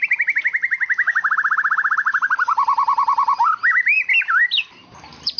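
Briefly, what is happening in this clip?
White-rumped shama (murai batu) giving its kretekan, the agitated rattling call.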